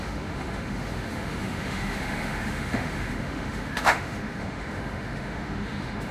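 Steady low rumble of city traffic in the background, with a single short, sharp higher-pitched sound about two-thirds of the way through.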